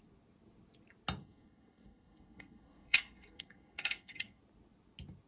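Metal spoon clinking against a glass jar and olives being dropped into a glass dish: a few short, sharp clicks spaced about a second apart, with a quick cluster a little past the middle.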